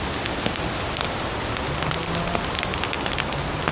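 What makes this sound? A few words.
crackling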